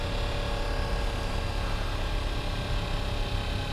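Sport motorcycle engine running at a steady, low speed while the bike is ridden along, its pitch holding level, over a constant low rumble.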